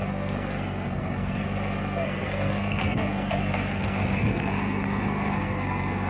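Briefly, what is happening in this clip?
VST Shakti Viraat Plus 27 hp compact tractor's diesel engine running steadily under load while pulling a seed drill through tilled soil. A few short knocks come through.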